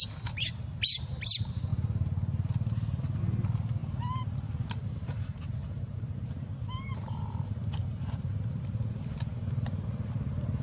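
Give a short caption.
Macaque monkeys calling.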